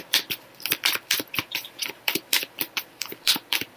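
A quick, irregular run of sharp clicks and taps, about four or five a second, the loudest about three and a half seconds in.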